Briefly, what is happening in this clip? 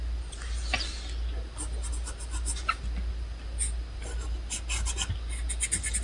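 Coloured pencil scratching across paper as an area is coloured in, faint.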